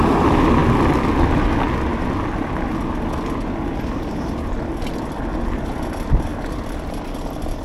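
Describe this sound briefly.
Wind buffeting the microphone and tyre rumble from a bicycle riding over brick pavers.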